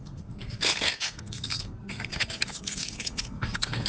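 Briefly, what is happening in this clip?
Small plastic and resin charms clicking, clattering and scraping as fingers rummage through them in clear acrylic storage boxes.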